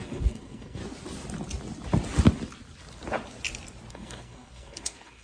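Handling noise of a handheld phone being carried and moved: irregular rustling with scattered bumps and clicks, the loudest a couple of knocks about two seconds in.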